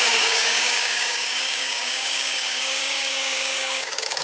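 Countertop blender running on its liquefy setting, blending fruit and ice cubes into a slushy: a loud, steady motor run that eases slightly after the first second, then winds down and stops near the end.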